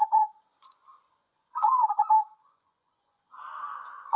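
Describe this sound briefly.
Zebra doves (perkutut) cooing.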